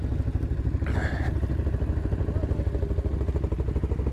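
Can-Am Outlander 800R ATV's V-twin engine running steadily under way, with a brief clatter about a second in.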